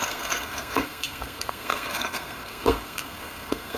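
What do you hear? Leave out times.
Craft knife scoring a thin strip of craft wood along a steel ruler on a cutting mat: scattered sharp clicks and short scratchy strokes as the blade is drawn through again and again. Several scores are needed because the cut runs against the grain of the wood.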